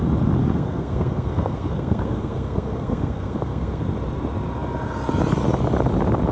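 Motorcycle running on the road while being ridden, with wind buffeting the microphone; the noise grows a little louder about five seconds in.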